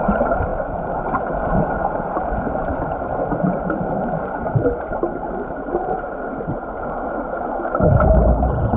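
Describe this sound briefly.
Muffled underwater sound of a pool recorded from below the surface.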